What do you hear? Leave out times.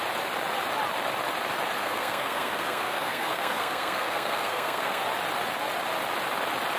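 Heavy rain pouring down steadily, an even, unbroken hiss of downpour with no pauses or changes.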